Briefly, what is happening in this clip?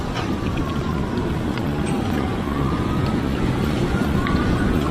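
Steady low rumble of wind and rain on a body-worn microphone.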